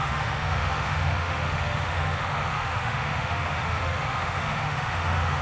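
Heavy diesel earthmoving machinery running steadily under load: a deep, even engine drone with a faint high tone coming and going about once a second.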